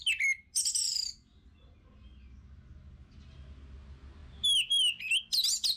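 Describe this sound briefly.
Orange-headed thrush singing: loud whistled phrases that slide up and down in pitch.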